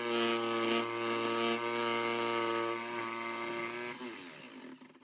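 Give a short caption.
Electric jigsaw cutting a curve through a thick wooden tabletop: a steady motor whine with the blade's sawing noise.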